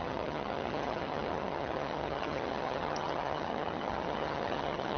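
A large river running high and fast after rain, its current rushing steadily past.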